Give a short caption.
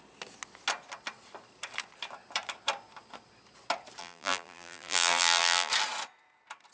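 Hand ratchet and socket clicking and clinking against metal as a small bolt is backed out of the mower's frame.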